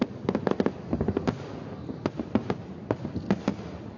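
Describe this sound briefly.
Aerial firework shells bursting overhead: many sharp bangs and cracks at irregular intervals, often several in quick succession.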